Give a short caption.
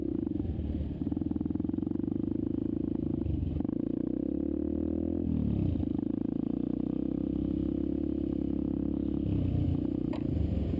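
Yamaha 125 dirt bike engine running close to the microphone, its pitch rising and falling with the throttle as it rides.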